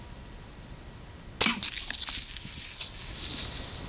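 A sharp crack about one and a half seconds in as a shaken can of carbonated soda is shot and bursts. The pressurised soda then sprays out with a hiss for about two seconds, with a few small clicks and rattles.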